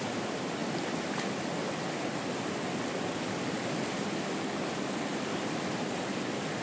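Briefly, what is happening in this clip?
Steady, even rushing of water, unbroken throughout.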